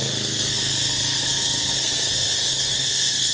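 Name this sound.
insects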